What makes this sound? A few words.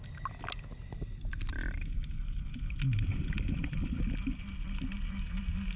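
engine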